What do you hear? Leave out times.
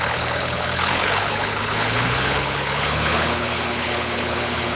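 Volvo BM T 650 tractor's four-cylinder diesel engine being revved by hand at the injection pump's throttle linkage.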